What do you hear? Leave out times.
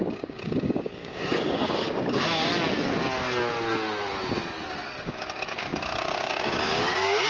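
Small 50–70cc two-stroke dirt bike revving and accelerating close by, its pitch rising and falling again and again.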